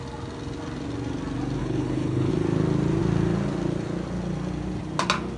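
Engine of a passing motor vehicle, a low hum that swells over about two seconds and then fades. Two short sharp clacks come near the end.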